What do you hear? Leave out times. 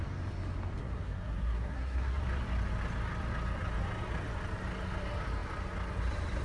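Car engines and traffic running steadily on a snow-covered city street, with a low rumble.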